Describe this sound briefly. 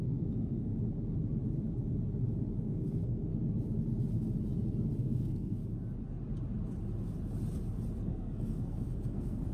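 Steady low rumble of airliner cabin noise in flight, from the Airbus A330neo's Rolls-Royce Trent 7000 engines and the airflow, heard inside the cabin at a window seat.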